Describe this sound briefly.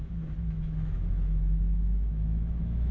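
MAN truck's diesel engine running while the lorry drives slowly, heard from inside the cab as a steady low drone.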